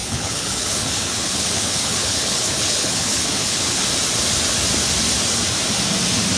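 Pot of water at a rolling boil over an open wood fire, giving a steady hiss.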